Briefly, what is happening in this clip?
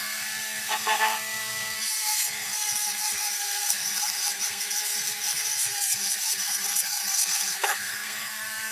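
Small handheld electric tool running in two long spells, each ending abruptly, with a steady motor whine. It is cleaning white corrosion off the brass terminals of a 1977 Chevrolet 454 distributor cap.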